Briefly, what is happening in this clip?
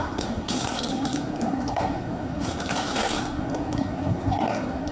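Weimaraner puppy eating dry kibble from a stainless-steel bowl: several sharp, ringing clinks against the metal bowl, with quieter crunching in between.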